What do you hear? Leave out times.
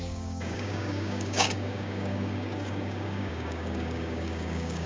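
Slime being squished and pressed by hand, including a white foam-bead slime, giving wet, sticky squishing with scattered small clicks.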